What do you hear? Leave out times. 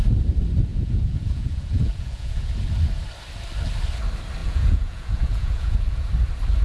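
Wind buffeting the microphone: a loud, gusty low rumble that swells and fades irregularly.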